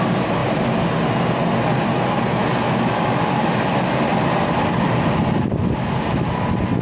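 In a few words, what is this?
electric locomotive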